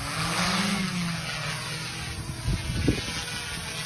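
Multirotor lidar survey drone (SmartDrone Discovery) taking off: a steady propeller hum that rises slightly in pitch about a second in as it lifts and climbs away. Two brief low thumps come about three seconds in.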